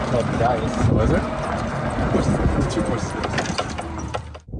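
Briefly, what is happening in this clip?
Outdoor microphone noise.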